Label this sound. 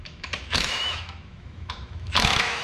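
cordless ratchet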